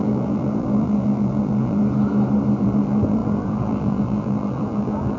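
Boat engines running steadily, a constant low drone under a rushing noise.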